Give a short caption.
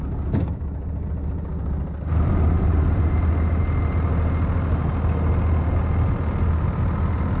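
IHC 633 tractor's diesel engine running steadily with a deep, even hum.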